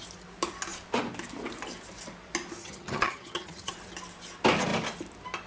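Metal spoon stirring thick tomato paste in a stainless steel bowl: irregular scrapes and clinks of spoon against the bowl, the loudest about four and a half seconds in.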